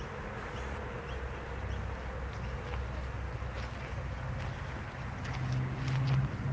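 A low buzzing like a fly close to the microphone, over steady outdoor background noise. The buzzing grows louder about five and a half seconds in, with a few light ticks near the end.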